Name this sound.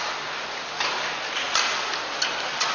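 badminton shuttlecock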